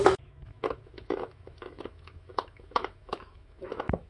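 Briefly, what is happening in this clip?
An empty plastic water bottle being crushed and chewed by an English bulldog.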